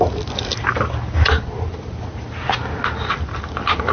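Light clicks and taps of hands handling small items at a workbench, with one sharp knock about one and a half seconds in and a few smaller clicks later on.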